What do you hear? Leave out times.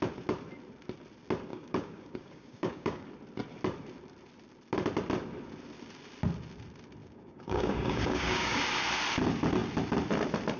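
Rapid barrage of aerial fireworks.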